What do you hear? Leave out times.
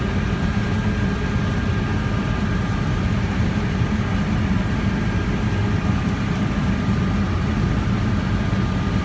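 New Holland combine harvester running under load while it harvests soybeans, heard from inside the cab. It is a steady low drone of engine and threshing machinery, with a faint steady whine above it.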